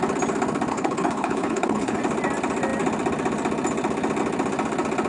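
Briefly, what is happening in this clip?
Diesel tractor engine running steadily with a fast, even knocking chug.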